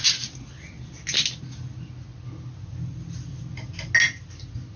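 Three short plastic clicks and taps as acrylic paint tubes are handled and one is uncapped, the last and loudest about three and a half seconds in.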